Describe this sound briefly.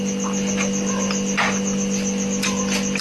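A steady electrical hum, with a dozen short, sharp clicks and taps scattered through it from eating by hand out of a steel bowl.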